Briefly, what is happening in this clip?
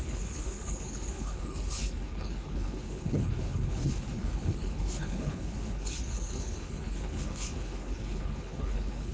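Steady low rumble of a car and the traffic around it in slow, rain-wet traffic, heard from inside the car.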